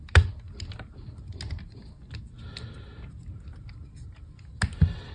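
Small metal hand tools being handled at a bench: a driver and its bit turning and knocking lightly against a pistol slide, making light irregular ticks. One sharp click comes about half a second in and two more come close together near the end.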